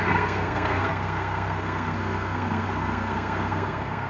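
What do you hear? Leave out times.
Jackhammer running in rapid, continuous strokes. It is loud in long runs.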